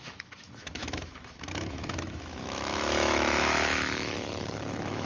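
Motorcycle engines revving up about one and a half seconds in, building to a loud steady run as the bikes pull away.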